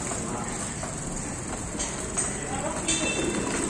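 A toddler's tricycle rolling over paving stones, its small wheels rattling, with a few light knocks about two and three seconds in as it bumps over the joints.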